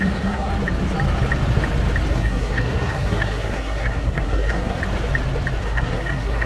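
Torrential rain pouring down on the car's roof and windshield, a dense steady rush of water, with a faint regular ticking about three times a second.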